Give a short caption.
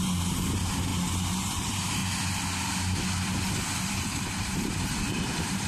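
Yanmar crawler combine harvesters running steadily while harvesting rice: a constant low engine hum with a hiss of machinery over it.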